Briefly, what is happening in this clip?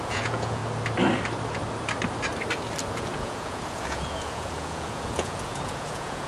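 A small recumbent tricycle being ridden on concrete, giving scattered light clicks and rattles over a low steady background hum.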